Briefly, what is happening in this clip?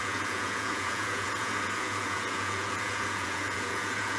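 Candy Grand O Vita front-loading washing machine with its drum at rest: a steady hiss of water inside the machine over a low, even hum.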